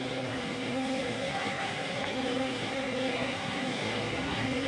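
Steady mechanical hum with a few constant tones under an even hiss, the running background noise of the room.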